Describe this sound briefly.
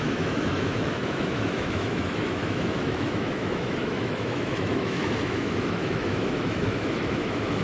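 Water of a shallow trout-stream riffle rushing steadily over rocks, loud and close.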